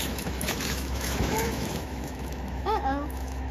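Steady low hum of the blower fan that keeps the inflatable Halloween pumpkins up, with light rustling and tapping of their nylon as they are handled. A small child makes two short, soft vocal sounds about one and two and a half seconds in.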